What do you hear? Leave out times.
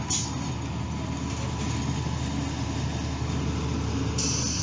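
Heavy pile-boring rig machinery running.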